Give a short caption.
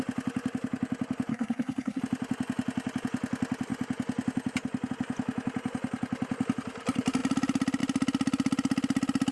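Small gasoline engine of a homemade motorized wagon go-kart running at a rapid, pulsing idle.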